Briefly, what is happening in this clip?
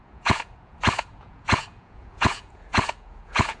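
Airsoft gun fired in single shots.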